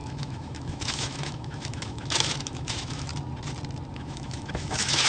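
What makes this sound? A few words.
paper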